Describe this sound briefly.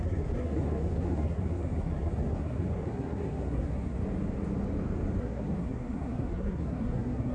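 Ship's engines and machinery running: a steady low rumble with a constant hum.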